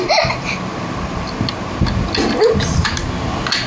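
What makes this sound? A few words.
plastic toy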